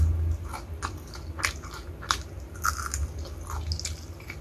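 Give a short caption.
Someone chewing and biting crispy battered fried chicken (ayam geprek), giving many sharp, irregular crunches and mouth clicks.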